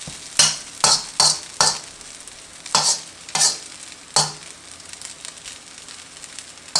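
Metal spatula scraping and clanking against a stainless-steel wok as fried rice is stir-fried, about ten irregular strokes over a faint steady sizzle.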